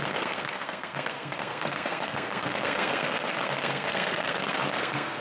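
Strings of firecrackers going off in a rapid, continuous crackle of sharp pops.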